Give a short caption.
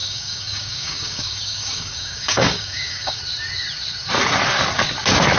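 Forest insects, crickets or cicadas, keeping up a steady high-pitched drone, with scattered short clicks and knocks throughout.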